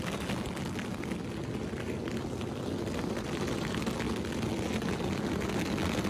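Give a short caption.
Long string of firecrackers going off, a dense, continuous stream of rapid crackling pops without a break.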